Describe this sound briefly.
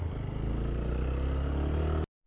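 Motorcycle engine pulling away from a stop and accelerating through the gears. Its pitch climbs and falls back at each shift.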